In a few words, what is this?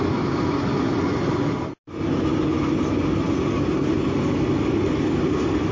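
kitchen machinery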